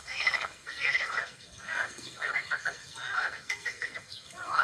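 Chorus of tree frogs calling: quick runs of rasping, clicking croaks that come in bursts about once a second.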